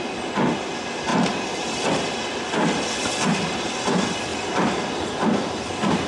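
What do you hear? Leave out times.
BR Standard Class 5 steam locomotive 73082 Camelot working a train.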